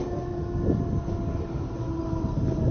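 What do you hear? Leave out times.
Mumbai suburban electric local train (EMU) running along the track, heard from its open doorway: steady wheel-and-rail noise with a few sharp clicks over the rail joints, and a whine that sinks slowly in pitch.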